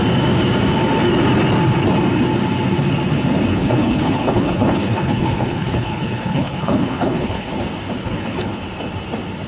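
Electric regional train running past close by: a loud rumble with a steady whine that slowly fades. Over the second half, sharp clicks of train wheels crossing rail joints stand out as a Hitachi double-deck train comes in.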